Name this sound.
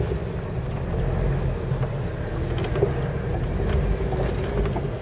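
car engine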